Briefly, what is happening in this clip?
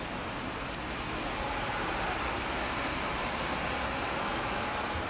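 City street traffic noise.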